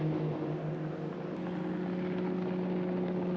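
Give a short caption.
High-horsepower outboard engines on bass boats running at full throttle as the boats pass one after another on plane, a loud steady drone.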